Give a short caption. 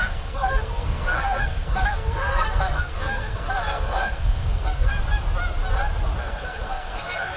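A flock of birds calling continuously, many short overlapping calls, over a low rumble.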